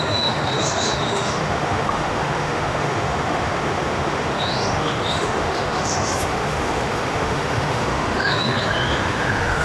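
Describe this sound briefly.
Blue-and-white flycatcher singing from a distance.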